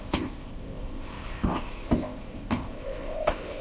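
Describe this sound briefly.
Squid and spinach stir-fry sizzling in a wok on full heat.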